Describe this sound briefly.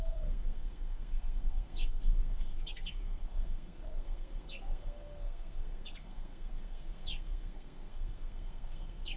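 Grassland ambience.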